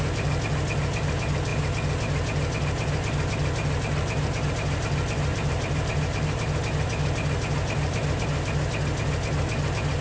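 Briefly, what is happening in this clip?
Heavy truck diesel engine idling steadily through a split-manifold (mani-wari) exhaust, a loud, even low pulsing with no revving.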